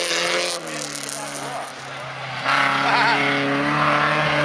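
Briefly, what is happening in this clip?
Folkrace cars racing on a gravel track, their engines revving up and down through the corners.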